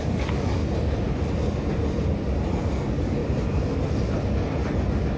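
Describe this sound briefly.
Steady low rumble of a long escalator descending into an underground metro station, with a few faint clicks.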